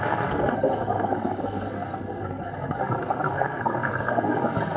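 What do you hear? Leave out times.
Underwater sound in the sea.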